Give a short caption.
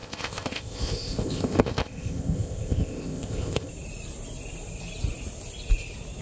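Outdoor ambience: a steady high insect drone with scattered short bird calls.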